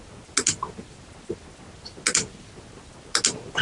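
Computer mouse double-clicking three times, faint, while a document is opened for screen sharing.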